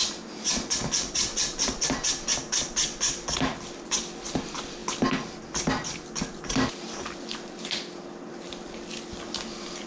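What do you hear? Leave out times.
Silicone spatula stirring and scraping a wet, shaggy bread dough in a mixing bowl.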